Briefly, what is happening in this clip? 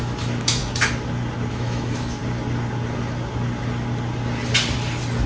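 Casablanca Lady Delta ceiling fan running, with a steady low motor hum and scattered sharp clicks at irregular moments.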